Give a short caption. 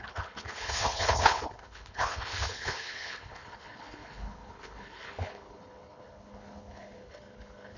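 A cardboard box of contractor trash bags being opened and handled.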